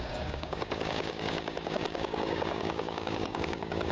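Helicopter rotor blades chopping with a rapid, even beat while the helicopter lifts a slung load. The beat fades in under a second in and then holds steady.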